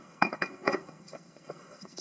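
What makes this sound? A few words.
oil filter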